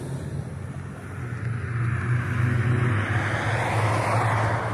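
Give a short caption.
Road traffic passing close by.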